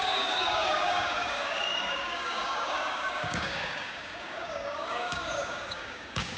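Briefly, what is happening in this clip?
Indoor volleyball rally in an echoing gym: players shouting calls.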